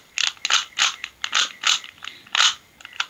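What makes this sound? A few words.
Rubik's cube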